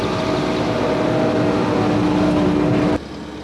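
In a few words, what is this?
excavator engine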